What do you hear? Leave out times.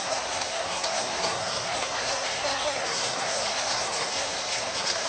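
Heavy rain falling steadily, a dense even hiss with many fine drop ticks.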